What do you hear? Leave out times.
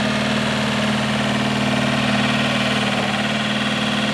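Two-cylinder diesel engine of a mini tracked tractor running under load while driving a flail mower through brush.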